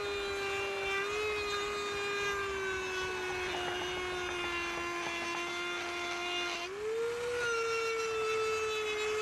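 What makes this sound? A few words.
rotary tool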